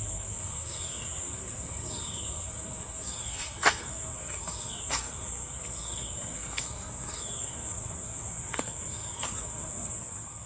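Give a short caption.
Outdoor summer ambience.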